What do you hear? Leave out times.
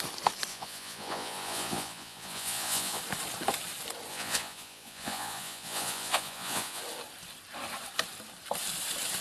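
Dry grass and dead twigs rustling and crackling underfoot and under handling, with scattered sharp snaps and light knocks of wood as old logs and branches are pulled out of the grass.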